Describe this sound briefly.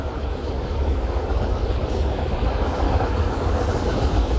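Autorack cars of a passing freight train rolling by: a steady, loud sound of steel wheels on the rails with some clickety-clack.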